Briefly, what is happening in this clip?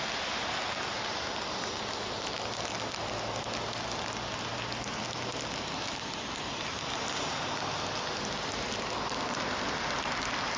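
Four GEnx-2B67 engines of a Boeing 747-8 freighter at takeoff thrust during the takeoff roll, heard from a distance as a steady jet noise.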